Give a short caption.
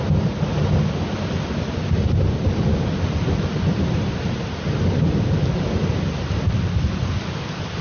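Thunder rolling over steady rain.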